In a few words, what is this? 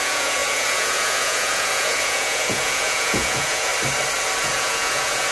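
hair dryer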